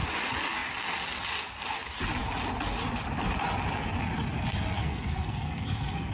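Outdoor ambience: a low, uneven rumble that strengthens about two seconds in, a single sharp click about three and a half seconds in, and a few faint high chirps near the end.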